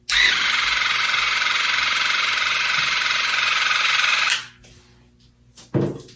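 Waterpik cordless water flosser running with its tip in the mouth: a steady pulsing buzz with water spray for about four seconds that cuts off suddenly. Two short, louder sounds follow near the end.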